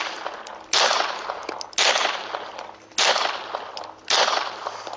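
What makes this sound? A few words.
pistol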